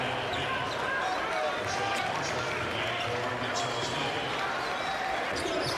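Basketball arena sound: a steady crowd murmur with a basketball being dribbled on the hardwood court.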